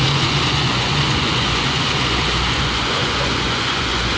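Water spraying from a homemade hose shower head and pattering down on rose bushes and soil: a steady hiss like rain. A low steady hum sits under it and stops about three seconds in.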